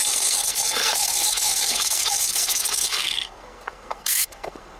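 Hand-held grinder grinding on a steel roll-cage tube: a steady hiss with a motor whine that stops about three and a half seconds in. A few light clicks and one brief burst of grinding follow.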